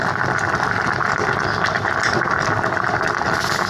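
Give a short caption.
Coconut milk with fish and petchay simmering in a stainless steel pot on low heat, a steady fine bubbling and crackling, while a utensil stirs through the pot.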